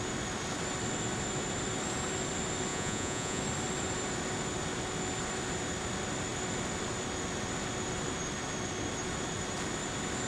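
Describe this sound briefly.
Brushless electric motor and propeller of an FPV Raptor model plane running steadily in flight, recorded on board, a steady hum and high whine over rushing air.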